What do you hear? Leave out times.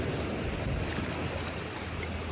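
Small ocean waves washing in over rocks and a pebble shore.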